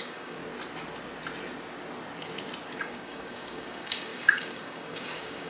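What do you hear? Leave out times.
Close-up eating sounds of seasoned chicken wings: scattered wet smacks and clicks of biting and chewing.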